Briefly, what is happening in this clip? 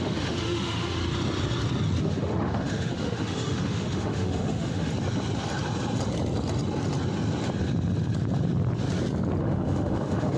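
Motorcycle ride noise: engine running with wind rumbling on the microphone, loud and steady with slow swells. It starts after a brief dropout.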